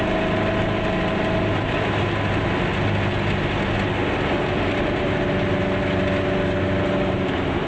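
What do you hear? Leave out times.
Goggomobil's small two-stroke twin engine running while the car is under way, heard from inside the cabin together with road noise.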